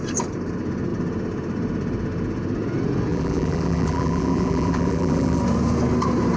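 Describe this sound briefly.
Tractor engine running, heard from inside the cab.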